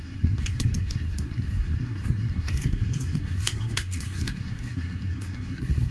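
Close-miked chewing and wet mouth clicks of someone eating a cheeseburger, scattered short clicks throughout, over a low steady hum.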